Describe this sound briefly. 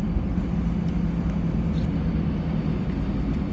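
Airliner cabin noise while taxiing after landing: the engines run at low power, heard from inside the cabin as a steady low rumble with a constant hum.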